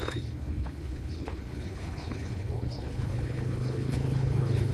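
Motor scooter engine idling, a low steady hum that grows louder about three seconds in, with scattered light clicks.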